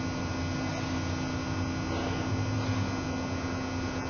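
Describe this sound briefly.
Steady electrical hum and hiss of a zoo webcam's audio feed, with a few faint rustles.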